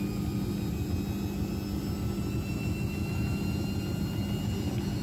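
Old Samsung front-loading washing machine in its spin cycle: a steady motor hum with a whine that slowly rises in pitch as the drum turns. The drum is still full of suds that are not draining away.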